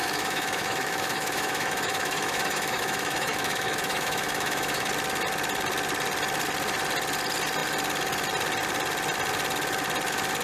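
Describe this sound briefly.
Steady, unchanging mechanical whirr of a small machine, with a constant high whine running through it.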